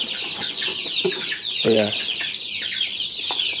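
A flock of young kampung chicks peeping without pause. Many short, high-pitched calls, each falling in pitch, overlap one another.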